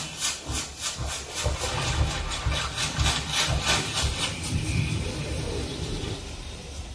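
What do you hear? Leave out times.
A film soundtrack with nature effects played through a home theater speaker system and heard in the room.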